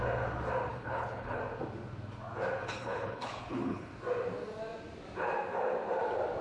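Indistinct background voices with room noise, and a short spoken word near the end.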